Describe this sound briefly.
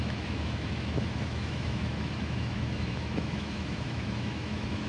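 Steady low rumble of a car driving, heard from inside the cabin.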